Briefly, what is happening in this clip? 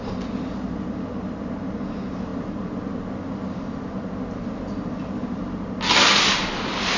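Heavy chainmail hauberk of butted galvanized-steel rings jingling and rattling as it is lowered and set down on a wooden floor.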